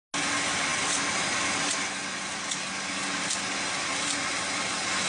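Shrink-sleeve neck labeling machine running: steady mechanical noise with a low hum that switches on and off, and a light tick roughly every second. The sound starts abruptly just after the beginning.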